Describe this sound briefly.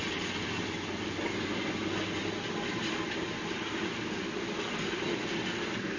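A freight train's cars rolling past.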